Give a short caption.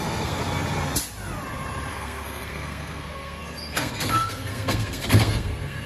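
Peterbilt 320 garbage truck with a Bridgeport Ranger automated side-loader body: the diesel engine revs up and down to drive the hydraulic arm, while the arm clanks and bangs as it lifts a cart, tips it over the hopper and sets it back down.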